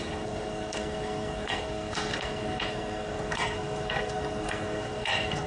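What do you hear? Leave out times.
Hand tools clicking and clattering against metal while spark plugs are put back into a Honda B16A engine, over a steady hum.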